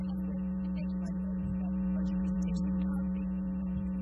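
Steady electrical mains hum on the meeting-room microphone feed: a constant low drone that does not change.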